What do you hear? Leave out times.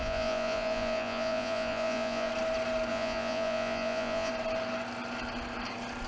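Benchtop mini metal lathe running with a steady motor and gear whine while turning a brake rotor hub.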